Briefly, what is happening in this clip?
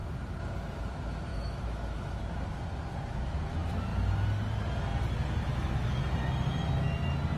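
Cabin sound of a Mercedes-Benz O405G articulated diesel bus under way: a steady low engine drone that rises and falls as the bus pulls away and eases off.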